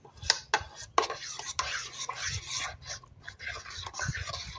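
A metal spoon stirring thick salsa in a stainless steel pot: wet scraping, with irregular clinks of the spoon against the side of the pot.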